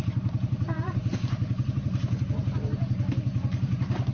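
A vehicle engine running steadily with a fast, even throb, with a brief voice-like call in the background about a second in.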